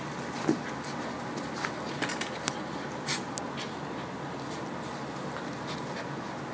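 Two small dogs play-fighting on carpet: faint scuffling and a scatter of short clicks and taps, the sharpest about half a second in, over a steady low hiss.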